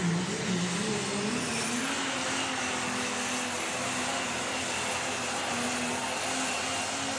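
A super stock diesel four-wheel-drive pickup running flat out under load as it pulls the sled, loud and steady with a high whistle over the engine note. The sound cuts off abruptly near the end as the pull ends.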